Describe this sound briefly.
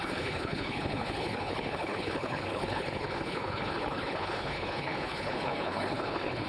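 Two Mil Mi-2 helicopters flying in formation close overhead: a loud, steady rapid beat of their main rotors over the high steady whine of their twin turboshaft engines.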